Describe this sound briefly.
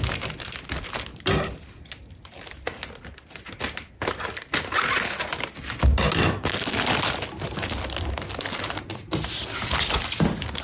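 Clear plastic shrink wrap crinkling and tearing as it is pulled off a cardboard box, in irregular spells of crackling with a few sharp knocks.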